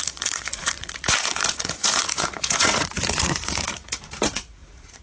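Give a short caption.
A foil trading-card pack wrapper being torn open and crinkled by hand.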